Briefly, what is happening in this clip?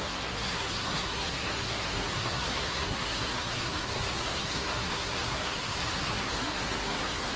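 A small mountain waterfall cascading over rocks into a pool, a loud, steady rush of water.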